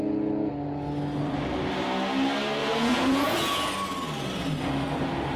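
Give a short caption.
Mazda 20B three-rotor rotary engines revving hard and accelerating.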